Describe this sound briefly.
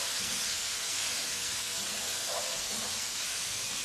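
Chicken strips and julienned vegetables sizzling in hot oil over medium-high heat, a steady high hiss, as they are tossed with a wooden spatula.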